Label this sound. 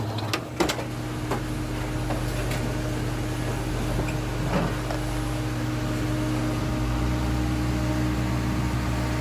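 wheel loader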